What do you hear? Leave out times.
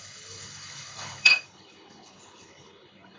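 A faint steady hiss.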